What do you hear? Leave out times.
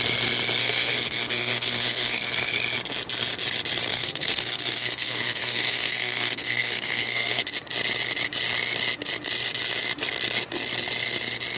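A wire brush scrubbing rusty square steel tubing.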